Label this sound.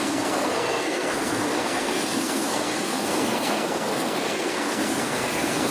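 freight train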